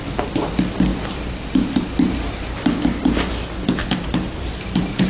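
Indirect percussion of the abdomen: a finger striking the middle finger of a hand laid flat on the belly. The taps come mostly in quick pairs, repeated every half second or so as the hand moves across the quadrants, each tap a soft, short low thud.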